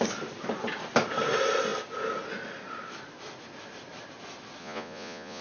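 A couple of light taps, then a person's noisy breath lasting about a second.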